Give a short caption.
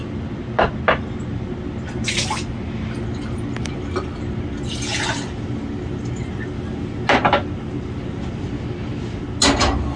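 Water splashing as it is poured from a glass measuring cup into a pot, with a few sharp clinks of glass and metal.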